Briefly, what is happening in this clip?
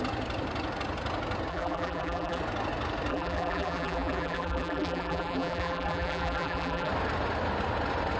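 Class 31 diesel locomotive running slowly into a station with its train, the engine and running gear growing steadily louder as it approaches and draws alongside.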